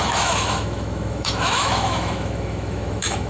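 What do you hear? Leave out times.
Small plastic remote-control buttons clicking several times as a battery-powered toy RC car is driven.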